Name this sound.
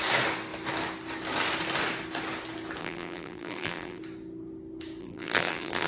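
snack bag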